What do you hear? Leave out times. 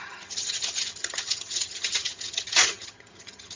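Foil wrapper of a Pokémon booster pack being torn open and crinkled in the hands, in bursts of crackling.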